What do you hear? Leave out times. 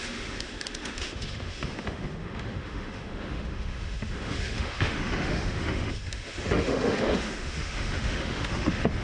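Mountain bike ridden down a dirt trail: wind buffeting the chest-mounted action camera's microphone over the rumble of tyres on the ground, with frequent clicks and rattles from the bike.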